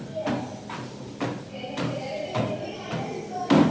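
A child's footsteps on a motorised treadmill belt set to its lowest speed: a few light, irregular thumps as he starts walking.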